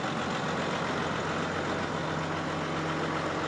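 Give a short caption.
New Holland TM120 tractor's diesel engine idling steadily.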